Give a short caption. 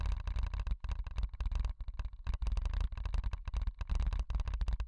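Mountain bike rolling fast down a gravel road: tyres crunching over loose stones and dense rattling clicks from the bike and camera mount, under heavy wind rumble on the microphone.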